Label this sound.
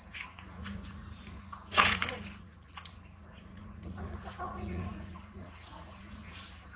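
bird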